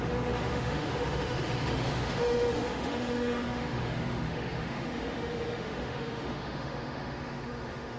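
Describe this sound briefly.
Farm machinery engine running at a steady speed, a constant droning hum.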